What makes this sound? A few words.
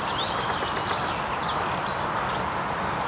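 duck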